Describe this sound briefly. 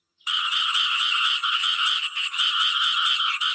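Khiat i-mo frogs calling: long bouts of rapid, pulsed croaking broken by short pauses.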